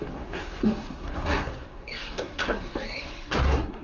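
A door being opened and shut: a few clicks and rubbing scrapes, then a heavy thud near the end as it closes.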